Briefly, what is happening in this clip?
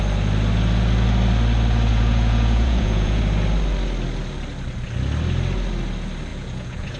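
Compact tractor engine working a front loader, its pitch rising and falling over and over as it revs up and drops back.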